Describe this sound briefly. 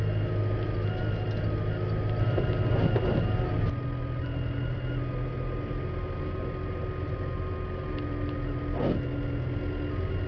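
Tractor engine running steadily, heard inside the cab while ploughing snow with a front-mounted plough.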